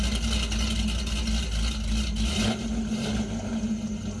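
LS1 V8 engine just fired up, running loud at a fast idle that drops and settles lower about two and a half seconds in; the owner says it still needs a tune.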